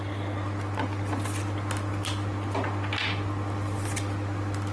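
Tarot cards being drawn from the deck and laid down on a table: a handful of short slides and soft taps, the loudest about three seconds in, over a steady low hum.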